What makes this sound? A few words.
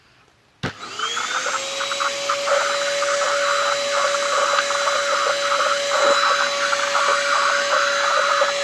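vacuum cleaner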